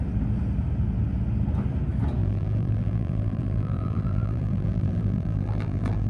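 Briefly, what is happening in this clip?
2015 Hitachi ZX130-5N excavator's diesel engine running steadily under digging load.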